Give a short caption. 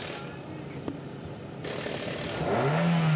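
Chevrolet Aveo's 1.2-litre B12D1 petrol engine idling.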